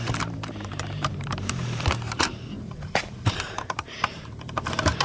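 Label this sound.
dirt bike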